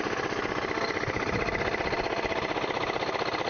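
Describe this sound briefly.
Small engine running steadily at an even speed, with a fast regular beat.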